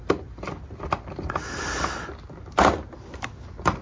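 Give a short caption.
Irregular small clicks and ticks of a hand screwdriver driving screws into a VHS cassette's plastic shell, with the cassette being handled on the bench.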